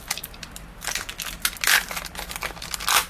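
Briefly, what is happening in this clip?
Foil wrapper of a trading-card pack being torn open and crinkled by hand.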